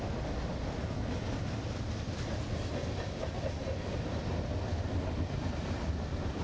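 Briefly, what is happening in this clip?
CSX freight train passing close by.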